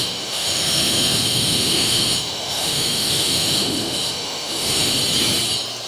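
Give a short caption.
Handheld angle grinder with a cutting disc cutting a groove into a concrete block wall to chase in electrical conduit: a loud, high-pitched grinding that drops off briefly a few times.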